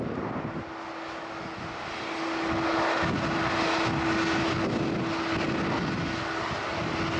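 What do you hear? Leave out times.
Jet engines of a Boeing 787 airliner running on the runway.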